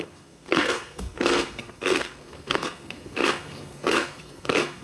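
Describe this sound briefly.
Dry chalk bar bitten and chewed.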